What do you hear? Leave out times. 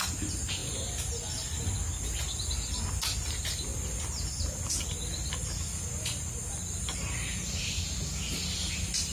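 Steady high-pitched drone of insects, with about six sharp clinks of a utensil against a steel plate.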